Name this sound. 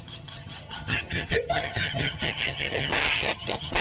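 laughter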